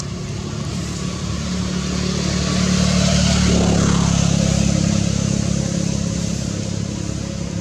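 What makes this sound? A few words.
vehicle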